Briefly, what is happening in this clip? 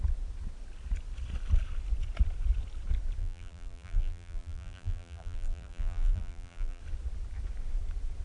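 Low wind and handling rumble on a chest-mounted GoPro with scattered knocks against the plastic kayak, and small splashes from a hooked mackerel thrashing at the surface as it is reeled in.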